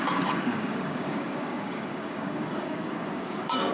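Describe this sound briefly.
A car's steel stabilizer link being handled by hand: a few faint metallic clicks and clinks.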